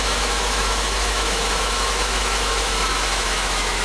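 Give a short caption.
1994 Saturn SL1's 1.9-litre four-cylinder engine running steadily at idle, having just been started.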